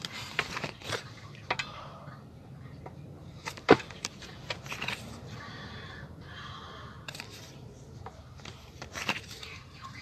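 Pokémon cards and their packaging being handled: rustling, sliding and scraping with scattered small clicks, and one sharp snap about three and a half seconds in.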